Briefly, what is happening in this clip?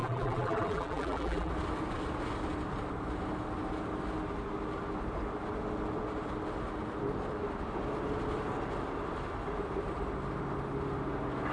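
Ford Shelby GT500's V8 engine heard from inside the car while cruising, with steady tyre and road noise. The engine note rises and falls in pitch a few times as the car changes speed.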